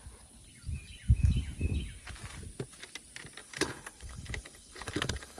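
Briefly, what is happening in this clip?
Scattered rustles and sharp clicks of tomato plants being handled for picking.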